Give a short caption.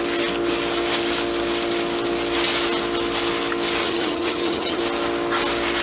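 Thin plastic disposable gloves crinkling and rustling in irregular bursts as hands press and shape mashed potato, over a steady hum.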